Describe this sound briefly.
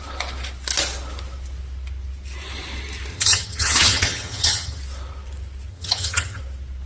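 Sticky rubber tire-plug strips being peeled apart from their paper backing: irregular bursts of paper tearing and crinkling with a few sharp clicks of needle-nose pliers, over a faint low hum.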